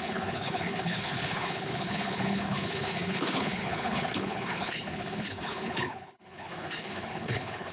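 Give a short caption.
A steady engine-like hum runs throughout.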